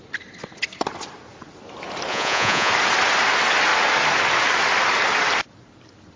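Tennis stadium crowd applauding: a few sharp knocks, then applause that swells in about one and a half seconds in, holds steady and cuts off abruptly near the end.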